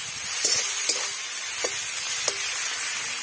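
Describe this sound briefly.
Onion, tomato and ginger-garlic paste sizzling in oil in a metal kadai, with a steel spatula scraping and tapping the pan at irregular intervals as the mix is stirred.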